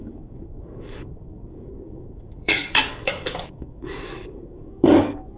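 Metal serving spatula scraping and clinking against a metal cooking pot while scooping out rice: a quick cluster of short clinks about three seconds in, then one loud clank near the end.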